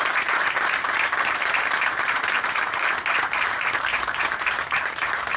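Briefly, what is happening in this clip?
Mourners applauding.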